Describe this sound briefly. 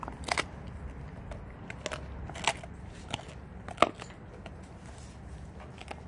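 A dog crunching on a raw whitetail deer leg, its teeth cracking through skin and bone in sharp, irregular crunches.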